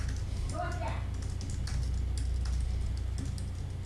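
Computer keyboard being typed on: a quick, irregular run of faint key clicks.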